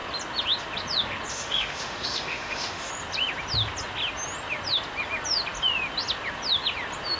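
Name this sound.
birds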